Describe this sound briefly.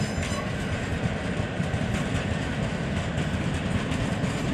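Freight train of loaded open-top wagons rolling past behind an electric locomotive: a steady, loud rumble and clatter of wheels on the rails.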